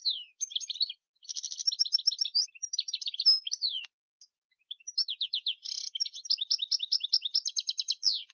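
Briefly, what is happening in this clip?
European goldfinch singing: fast, high twittering trills and sweeping notes in three long phrases, with short pauses between them.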